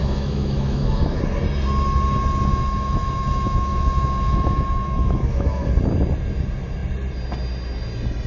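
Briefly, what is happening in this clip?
Jet aircraft turbine whine over a steady low hum.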